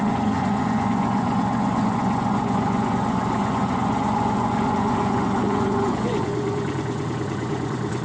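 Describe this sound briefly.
Kubota B2441 compact tractor's three-cylinder diesel engine running steadily at raised revs while the tractor is bogged in deep mud.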